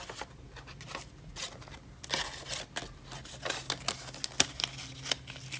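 Paper money being folded and slid into a clear plastic cash envelope: soft rustling and crinkling with scattered light clicks, busiest in the middle.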